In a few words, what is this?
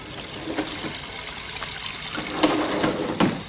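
tap water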